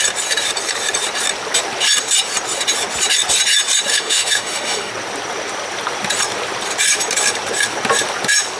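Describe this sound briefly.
Hand tool scraping or rasping in repeated quick strokes, in runs of several strokes broken by short pauses.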